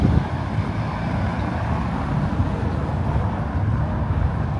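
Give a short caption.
Steady low rumble of motor traffic.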